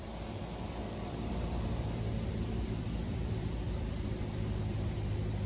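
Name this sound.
airplane engine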